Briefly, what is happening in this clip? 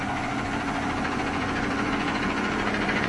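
Concrete mixer truck's diesel engine idling steadily.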